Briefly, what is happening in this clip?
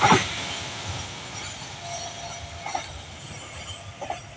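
Freight train's covered wagons rolling past at speed, wheels knocking over the rail joints.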